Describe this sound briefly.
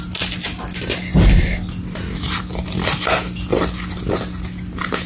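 Pokémon trading cards being handled and shuffled in the hand.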